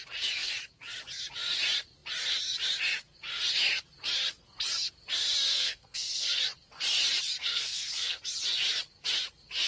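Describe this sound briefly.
Mongoose calls.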